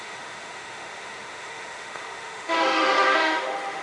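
Air horn of a KCS EMD SD70MAC diesel locomotive leading a freight train: one blast of a little over a second, a chord of several tones, starting near three seconds in over faint steady background noise.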